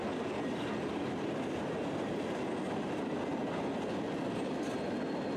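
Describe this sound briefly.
Empty coal hopper cars of a freight train rolling past, their steel wheels rumbling and clattering steadily over the rail.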